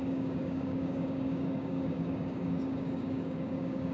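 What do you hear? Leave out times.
Airbus A320 cabin noise on final approach: a steady jet-engine drone with rushing airflow and a low, even hum.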